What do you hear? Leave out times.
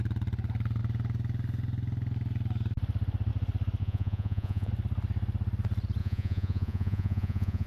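Quad bike (ATV) engine running steadily close by, a low even pulsing throughout.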